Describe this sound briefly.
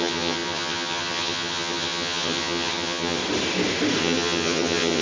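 Loaded coal cars of a long freight train rolling past, with a steady rumble of steel wheels on the rails.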